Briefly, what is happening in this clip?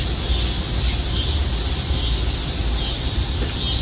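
Broccoli sizzling in a hot wok over a fire as the wok is shaken.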